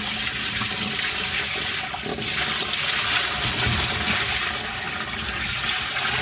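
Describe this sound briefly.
Water pouring out of a tipped plastic bucket into a deep utility sink: a steady splashing gush that lasts the whole pour.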